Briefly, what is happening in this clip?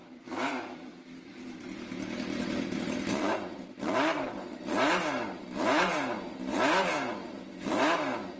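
Kawasaki ZRX400's inline-four running through a PRM aftermarket muffler.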